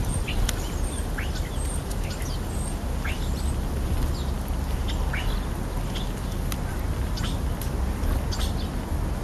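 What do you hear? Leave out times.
European starlings calling: many short chirps and whistles, some sliding up or down in pitch, scattered throughout over a steady low rumble.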